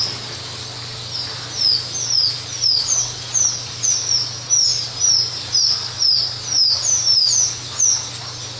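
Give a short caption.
A crowd of pheasant chicks peeping nonstop.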